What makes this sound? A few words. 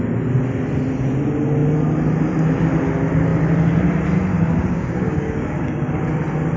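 engine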